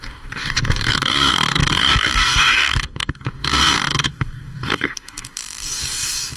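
Fly reel's click drag buzzing as line is reeled in while playing a hooked fish. It is loudest for about the first three and a half seconds with a short break in the middle, then fainter. Wind and handling rumble sit on the head-mounted camera's microphone.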